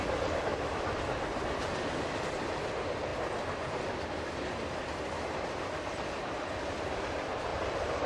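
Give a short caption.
Freight train cars (boxcars, covered hoppers and a tank car) rolling past: steady noise of steel wheels on the rails.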